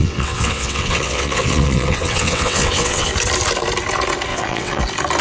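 Coconut milk pouring through a metal mesh sieve of blended coconut and trickling into a stainless steel bowl below, with a few low bumps, the loudest about one and a half seconds in.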